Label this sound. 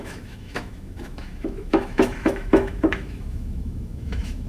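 handling noise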